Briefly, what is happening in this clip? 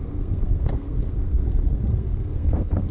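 Wind buffeting the microphone of a handlebar camera on a moving bicycle, a steady low rumble with the tyre rolling on asphalt.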